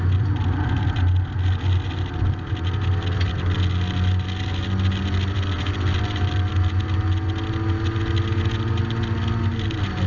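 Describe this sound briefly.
Race car engine at hard throttle, heard from inside the cockpit.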